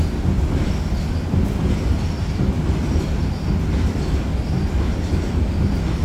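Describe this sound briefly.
A steady low hum with a rumble underneath, unchanging throughout.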